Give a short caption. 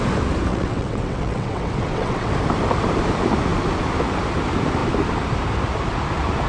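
Ambience recording of waves crashing on a rocky beach: a continuous rush of surf that swells, eases off for a while.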